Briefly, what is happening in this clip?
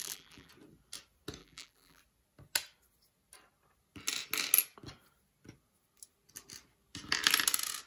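Small plastic building bricks clicking and clattering as the pieces are handled and fitted together. There are scattered single clicks.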